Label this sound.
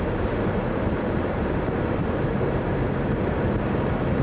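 traffic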